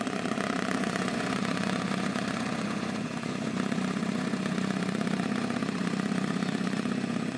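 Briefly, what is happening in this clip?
Electric hand mixer running steadily, its beaters whipping eggs into a froth in a plastic bowl.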